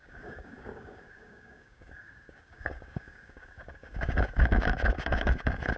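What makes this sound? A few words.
wind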